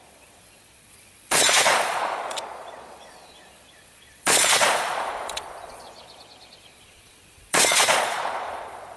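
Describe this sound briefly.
Six shots from a Ruger Single Six single-action revolver firing .22 Magnum (.22 WMR) rounds through its 9.5-inch barrel.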